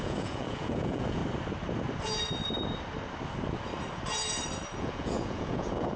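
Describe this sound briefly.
Northern diesel multiple unit rolling slowly past under a steady low rumble of its wheels and engine. Its wheels give short, high-pitched squeals several times as it goes.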